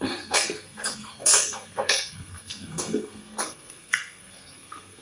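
Close-miked wet chewing and lip-smacking while eating fufu with vegetable soup: irregular short clicks and smacks, several a second, the loudest about one and a half seconds in.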